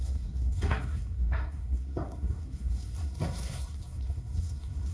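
Live crabs moving in a shallow metal basin with a little water: about five short wet scrapes and splashes, roughly a second apart, over a steady low rumble.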